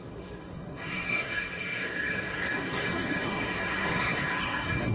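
Stockholm metro train standing at the platform with its doors open. A steady high whine of several tones starts suddenly about a second in, and a heavy low thump comes near the end.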